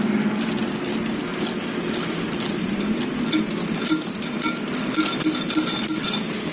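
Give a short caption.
Push rotary cultivator with metal tine wheels being worked through garden soil.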